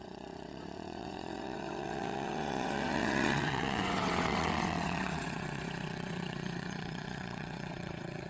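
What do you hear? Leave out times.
Small youth quad's engine revving up and down as it rides, its pitch rising and falling with the throttle.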